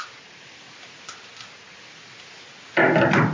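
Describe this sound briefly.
A few faint small clicks of pliers working a wire end.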